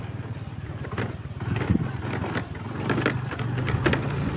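Motorcycle engine running with a steady low hum under road noise.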